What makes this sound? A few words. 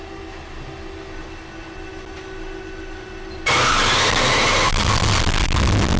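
car engine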